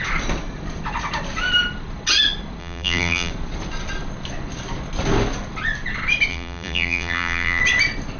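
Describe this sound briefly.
Caged canaries calling with short upward-sweeping chirps scattered throughout.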